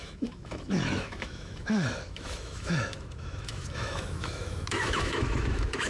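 Honda Africa Twin CRF1100's parallel-twin engine being blipped hard off-road, the revs jumping and falling away quickly about once a second. A longer, rougher burst of revs comes about two-thirds of the way through, then a steady low running note.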